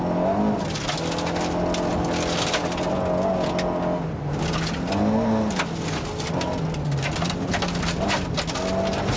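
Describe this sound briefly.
Rally car engine at full stage pace, heard from inside the cabin, its note repeatedly climbing and dropping as the driver works through the gears and lifts for corners. Loose gravel crackles and rattles against the underbody and wheel arches throughout.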